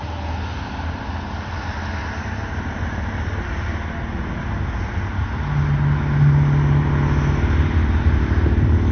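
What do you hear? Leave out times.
Road traffic passing on a highway.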